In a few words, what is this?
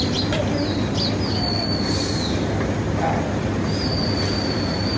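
bird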